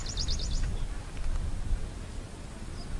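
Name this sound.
bird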